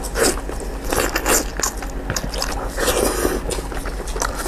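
A person biting into and chewing sauce-coated sheep tripe (omasum, or book tripe): a run of crisp crunches and wet mouth clicks close to the microphone.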